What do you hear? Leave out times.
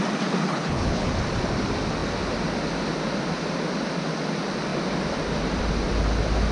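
Shallow rocky stream rushing over stones, heard close up as a steady wash of water noise.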